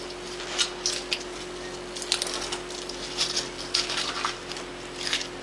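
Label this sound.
stove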